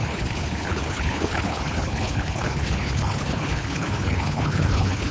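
Steady low rumble of wind on the microphone, over light splashing of feet wading through shallow water.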